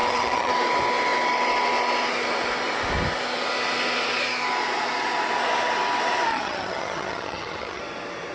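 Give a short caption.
Handheld hair dryer blowing steadily, a rush of air over a motor whine.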